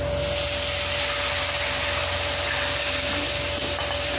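Curd and gram-flour batter poured into hot tempering oil in a non-stick pan, sizzling steadily from about a third of a second in, with a few light clicks near the end.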